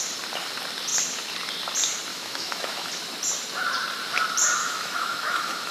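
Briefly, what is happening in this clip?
Woodland birds calling.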